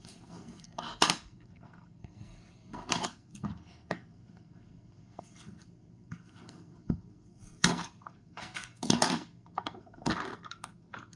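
Scissor point stabbing and tearing through the foil seal on a plastic slime jar: a handful of short, sharp crackles and scrapes spaced irregularly a second or more apart, with foil crinkling as it is torn.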